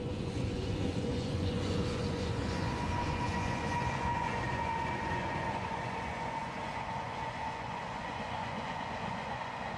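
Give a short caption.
EH500 electric locomotive passing at the head of a long freight train of Taki 1000 tank wagons.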